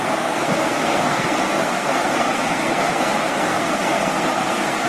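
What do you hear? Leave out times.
Whitewater rapids rushing over rocks below a small concrete dam: a steady, unbroken rush of fast water.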